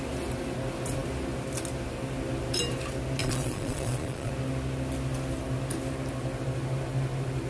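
Metal spoon stirring in a ceramic bowl of soapy water, clinking against the bowl a few times, the sharpest clink about two and a half seconds in. A steady low hum runs underneath.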